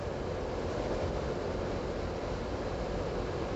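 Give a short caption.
Motorcycle running at a steady cruise, its engine hum mixed with wind and road noise.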